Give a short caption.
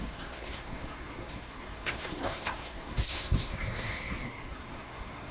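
Paper rustling and handling noises as a sheet is moved and put aside, in a few short bursts with small ticks.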